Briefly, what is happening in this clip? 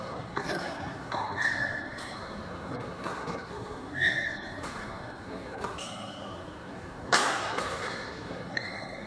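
Badminton rally: several sharp cracks of rackets striking the shuttlecock.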